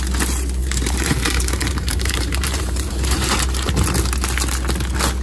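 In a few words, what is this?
crackling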